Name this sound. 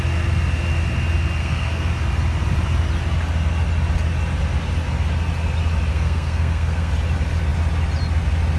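boat engine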